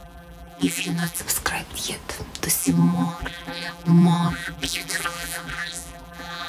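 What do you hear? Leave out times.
A woman whispering close to the microphone, in short phrases with pauses.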